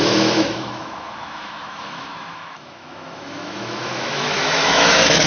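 Audi RSQ8's twin-turbo V8 accelerating past twice on its stock exhaust with particulate filter and catalysts: a rising engine note that fades away, then a second pass building to a peak near the end, with a quick run of sharp pulses at its loudest. The exhaust flap is open under load.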